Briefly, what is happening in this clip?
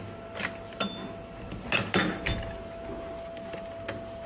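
A metal key jangling on its chain and scraping and clicking into a door's cylinder lock.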